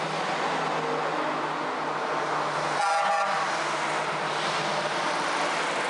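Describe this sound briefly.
Big-rig truck horns.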